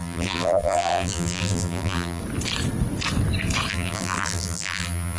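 Footsteps crunching on a gravel trail, with a brief higher tone about a second in.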